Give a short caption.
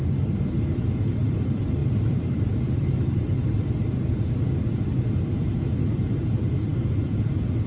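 Cabin noise inside a Boeing 777-300ER descending on approach: a steady low rumble of its GE90-115B turbofan engines and the airflow past the fuselage, with a faint steady high whine.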